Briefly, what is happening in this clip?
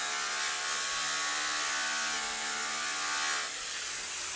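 Handheld electric rotary polisher running at speed while buffing bare aluminium trailer panels, a steady whine that wavers a little in pitch.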